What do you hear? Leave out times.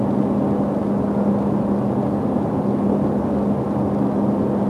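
Steady background hum, a constant low tone over an even low rushing noise, with nothing sudden standing out.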